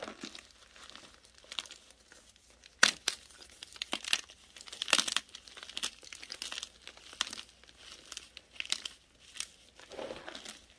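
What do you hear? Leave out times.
Hands squeezing and crumbling chunks of dry white powder, giving soft, irregular crunches and crackles with a few sharper snaps.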